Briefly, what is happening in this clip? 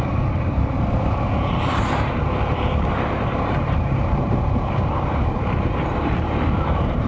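Yamaha X-Max 250 scooter's single-cylinder four-stroke engine running steadily while cruising, heard from the rider's seat.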